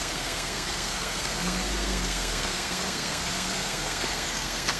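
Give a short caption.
Heavy tropical rain pouring steadily, a dense even hiss of the downpour on the flooded road and the trees.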